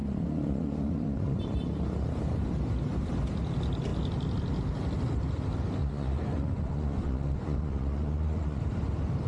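Riding noise from a motorcycle on the move: a steady low engine drone mixed with wind buffeting on the microphone, plus a faint brief high whine near the middle.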